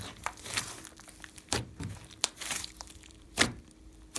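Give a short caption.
Hands squishing and poking a large mass of glossy slime, the trapped air popping and crackling in irregular sharp clicks.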